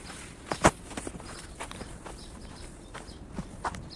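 Footsteps walking at an irregular pace. A few light steps are spread through, with two louder ones, one about a second in and one near the end.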